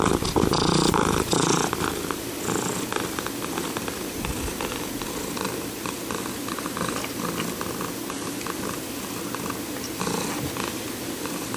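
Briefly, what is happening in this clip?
Domestic cat purring steadily.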